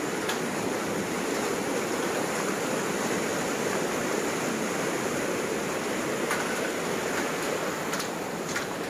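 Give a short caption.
Rushing mountain stream tumbling over rocks: a steady hiss of white water that grows steadily louder, with a few faint clicks over it.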